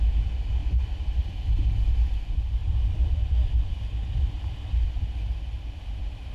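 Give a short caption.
Rushing whitewater of a river rapid heard from a raft, a steady hiss over a heavy, uneven low rumble.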